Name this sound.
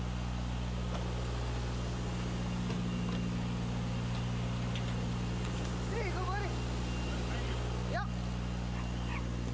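truck engine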